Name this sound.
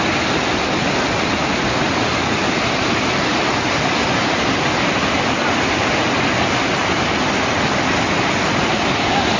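waterfall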